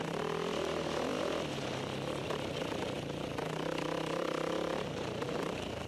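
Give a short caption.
Motocross bike engine heard from on the bike at race pace, revving up and dropping back over and over as it accelerates, shifts and backs off for turns.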